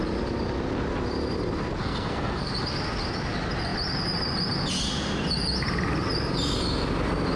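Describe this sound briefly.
Go-kart engine running hard, its pitch rising on the straights and falling into the corners.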